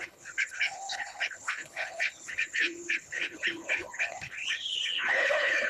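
Birds calling: a quick run of short chirps, about three or four a second, then a louder, harsher call near the end.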